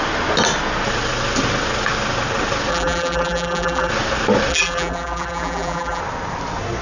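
Sharp metallic clicks and clanks from the cast-iron fish-shaped bungeoppang moulds and metal tools, over a steady hiss; the loudest are two clanks close together a little past halfway, and the hiss thins soon after.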